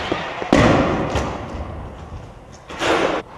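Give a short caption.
Stunt scooter wheels rolling over a concrete floor.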